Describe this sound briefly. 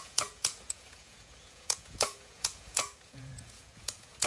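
Sharp metal-on-metal knocks, about fifteen in quick uneven runs, as the jammed mechanism of a seized refrigerator compressor is tapped to try to free it.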